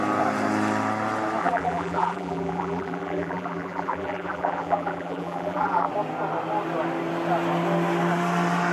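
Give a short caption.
Race car engine at full throttle on track, its pitch climbing steadily through each gear.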